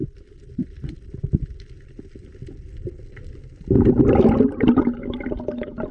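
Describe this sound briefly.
Underwater sound heard through a camera housing: a steady low hum scattered with sharp clicks and knocks as a spear shaft and gloved hands work among reef coral.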